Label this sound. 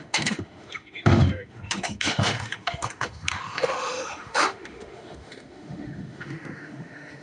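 skateboard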